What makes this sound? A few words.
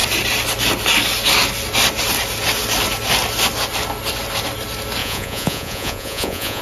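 fabric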